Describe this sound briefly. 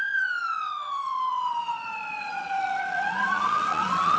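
Police car sirens wailing.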